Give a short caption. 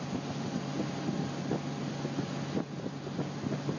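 Motorboat engine running steadily at towing speed, with wind buffeting the microphone and water rushing in the wake.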